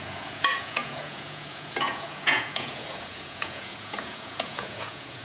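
Pieces of cooked sheep's head meat tipped into a pan of frying tomato and spice sauce and stirred with a spatula. The sauce sizzles steadily under scattered knocks and scrapes of the spatula against the dish and pan.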